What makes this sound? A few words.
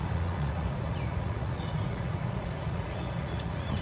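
ambience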